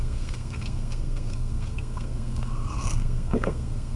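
Close-miked mouth sounds of chewing and swallowing: soft, wet clicks at a low level, with one brief louder sound about three and a half seconds in.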